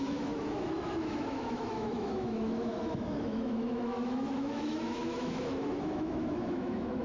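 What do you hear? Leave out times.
Race cars running on the circuit, several engines at once, their pitch repeatedly sweeping down and climbing again as they pass and accelerate.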